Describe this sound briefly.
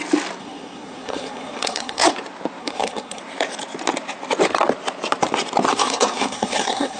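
Cardboard box and plastic packaging being opened and handled: a run of clicks, knocks and crinkling rustles.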